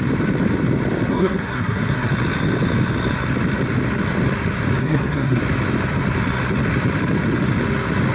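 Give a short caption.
Shibaura V52F tractor's 52 hp four-cylinder diesel engine running steadily under load as it drives a rear rotary tiller through a wet rice paddy.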